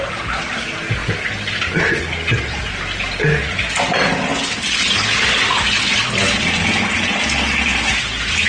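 Kitchen sink faucet running, water splashing steadily into the sink from about four and a half seconds in, after a few light knocks and clinks at the counter.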